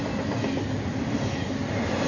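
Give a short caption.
Double-stack intermodal well cars of a freight train rolling past.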